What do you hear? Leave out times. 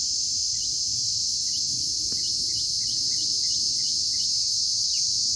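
Steady, high-pitched chorus of crickets or similar insects trilling continuously, with a few short bird chirps.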